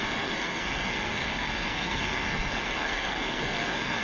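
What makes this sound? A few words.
rapids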